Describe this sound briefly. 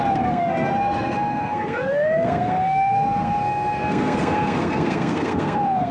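Sirens of several Japanese fire engines overlapping one another as the convoy moves off.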